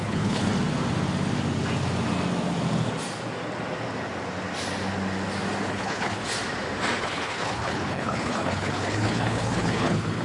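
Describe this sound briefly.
Road traffic.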